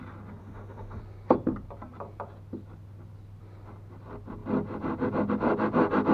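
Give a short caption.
Hand file rasping back and forth across wood in rapid, even strokes, in two long runs with a brief pause between them. Scattered knocks and taps of the tool and board come before and after.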